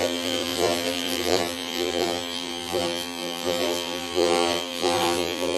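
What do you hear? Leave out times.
Electric hand mixer running, its beaters churning brownie batter in a steel bowl: a steady motor hum and whine that swells and eases as the beaters move through the mix.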